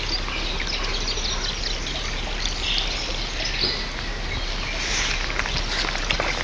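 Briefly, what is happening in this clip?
River water running and lapping around a wading angler, with light splashes from a hooked fish at the surface beside the landing net.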